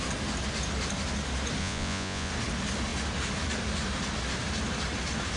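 Loaded grain hopper cars of a freight train rolling past: a steady rumble and rattle of steel wheels on the rails, with repeated clicks of wheels over the rail joints.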